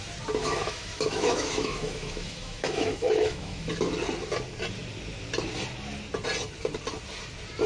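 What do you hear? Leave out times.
Steel ladle stirring and scraping chicken and potato pieces around an aluminium pot over sizzling masala, in repeated strokes with sharp clinks of metal on metal.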